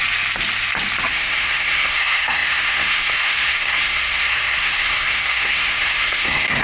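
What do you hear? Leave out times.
Mushrooms, spring onion, garlic and lemongrass sizzling in hot olive oil in a pan, with scattered clicks and scrapes of a utensil stirring them.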